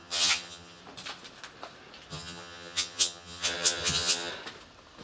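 Footsteps crunching over dry leaves and debris on a tiled floor: an uneven series of sharp crunches, with a busier stretch of crunching a little after the middle.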